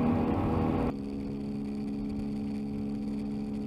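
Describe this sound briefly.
Steady drone of a car cruising along a highway, heard from inside the car: an even, unchanging hum.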